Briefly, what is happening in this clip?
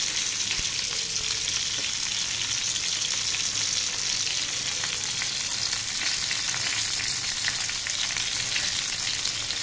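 Chicken drumsticks sizzling and crackling steadily in hot mustard oil in a frying pan, nearly cooked through.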